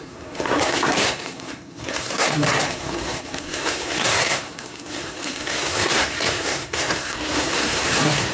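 Gift wrapping crinkling and rustling as it is torn open by hand, in several short bursts: about a second in, at about four and six seconds, and again near the end.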